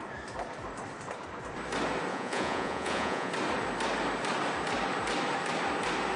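Toro hot foil stamping and embossing unit of a narrow-web label press running at full speed, its stamping head striking in a fast, even rhythm of about four strokes a second (14,000 strokes per hour). The strokes are louder from about one and a half seconds in.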